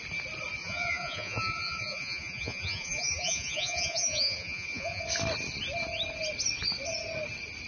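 Steady, high-pitched insect trilling, with a bird calling a series of about eight short, low hooting notes over it and faint higher bird chirps.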